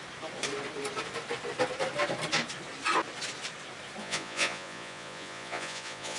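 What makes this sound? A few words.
hand tools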